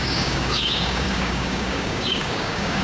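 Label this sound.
birds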